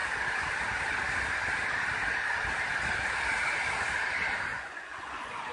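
Electric drill spinning a small abrasive disc against the copper base of a CPU block, a steady grinding whine as the copper is lapped. About four and a half seconds in, the drill is let off and winds down with a falling pitch.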